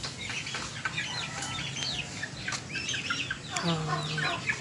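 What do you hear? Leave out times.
Many short, high bird calls, one after another throughout, over a low steady hum.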